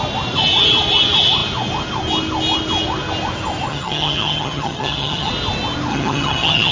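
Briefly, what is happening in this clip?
Emergency vehicle siren warbling rapidly up and down, over a low rumble of traffic.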